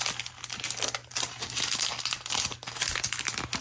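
Clear plastic bag crinkling and rustling as it is handled and crumpled, a dense run of irregular short crackles.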